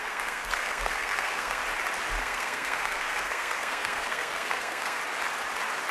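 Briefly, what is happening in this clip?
Concert audience applauding.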